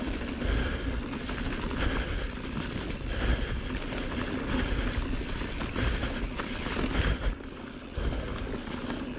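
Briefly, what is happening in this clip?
Wind buffeting an action-camera microphone while a mountain bike descends a dirt trail at speed, with the steady rumble and rattle of knobby tyres and the bike over the ground.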